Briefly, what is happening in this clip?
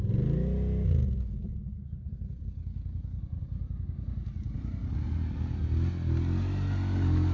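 ATV engines working through mud.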